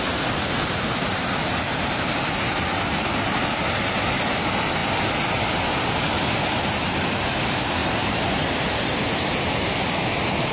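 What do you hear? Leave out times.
Water rushing out through a dam's sluice gate, a steady unbroken rushing noise.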